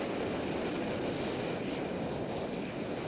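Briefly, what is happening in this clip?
Wind rushing over the microphone of a skier's body-worn camera, with the hiss and scrape of skis running over packed snow on a downhill run.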